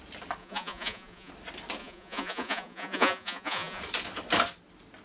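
Plastic clicks and knocks of a Canon 337 toner cartridge being worked loose and pulled out of a Canon MF241d laser printer: a string of irregular sharp clicks.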